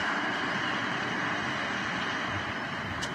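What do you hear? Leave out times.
City transit bus going by.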